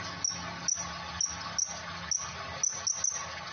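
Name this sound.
sunbird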